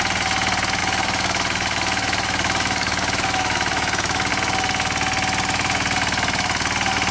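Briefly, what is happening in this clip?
Yağmur YET-510 walk-behind rotary tiller's engine running steadily while its tines work through garden soil.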